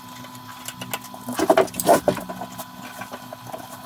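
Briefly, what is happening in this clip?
Wire connectors and cables being handled and plugged onto the new board inside an open welding inverter: scattered light clicks and taps.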